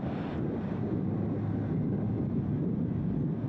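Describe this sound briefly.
Honda CRF150L's single-cylinder four-stroke engine accelerating.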